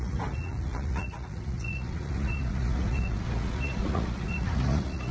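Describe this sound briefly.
Diesel engines of a dump truck and a small crawler bulldozer running steadily, with knocks of rock and soil falling from the truck's raised bed.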